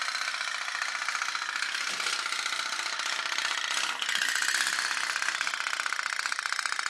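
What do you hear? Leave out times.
Candle-heated pop-pop (putt-putt) toy steam boat running, its little boiler humming in a fast, steady putter as the heated water is pulsed out of the two stern tubes that drive it.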